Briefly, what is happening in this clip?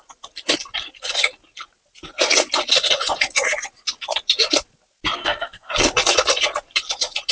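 Close-up mouth sounds of a person eating wontons in chili-oil soup: wet chewing, smacking and slurping, in spells with short silent gaps.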